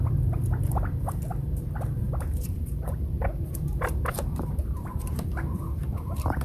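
Chukar partridges in a bamboo cage, making scattered light taps, scratches and short squeaks as they move and peck about, over a steady low rumble.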